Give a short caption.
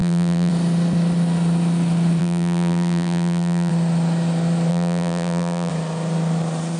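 Antique tractor engine running steadily at full throttle under load while pulling a weight-transfer sled.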